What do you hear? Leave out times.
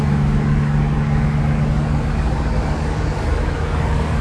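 Steady engine drone with tyre and road noise inside the cabin of a pickup cruising on a highway.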